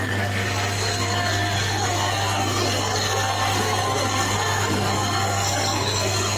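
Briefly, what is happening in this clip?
Metal lathe running while a cutting tool cuts a V-groove into a spinning steel shaft: a steady motor hum with the noise of the cut over it.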